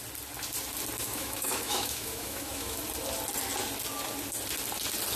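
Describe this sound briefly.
Papads deep-frying in hot oil in a steel kadhai: a steady sizzle with many small crackles throughout.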